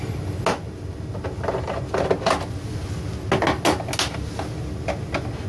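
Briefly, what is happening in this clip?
Hand screwdriver backing screws out of the plastic rear cover of a ViewSonic VG730m LCD monitor. Irregular clicks and taps of the screwdriver, screws and hands against the plastic housing, some in quick clusters.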